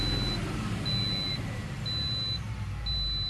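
Diesel truck engine running at high revs. A high-pitched beep sounds about once a second over it, five short beeps in all.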